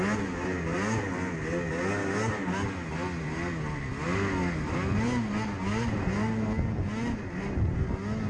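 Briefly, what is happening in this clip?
Snowmobile engine running hard under constantly changing throttle while the sled is ridden through snow.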